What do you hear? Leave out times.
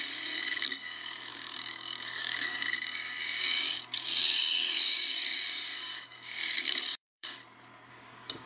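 A turning tool cutting a spinning ash spindle on a wood lathe, a steady scraping hiss of shavings coming off the wood.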